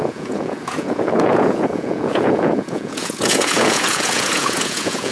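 A cooler-load of whole fish sliding and spilling out of a tipped ice chest onto a wooden deck, a continuous wet, clattering rush that swells in the middle, with wind on the microphone.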